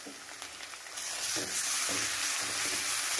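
Onions and freshly added ginger-garlic paste frying in oil in an aluminium kadai, with a few light taps of a spatula on the pan. About a second in, the sizzle suddenly grows much louder as the mix is stirred with a wooden spatula.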